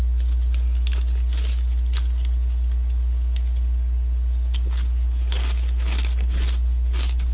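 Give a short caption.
A man chewing a mouthful of Orion Gorae-bap, small crisp whale-shaped crackers, with many short crunches in two spells.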